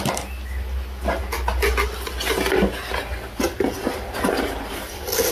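Light handling noises: scattered small clicks and taps of objects being handled, with one sharper click about two and a half seconds in, over a faint steady low hum.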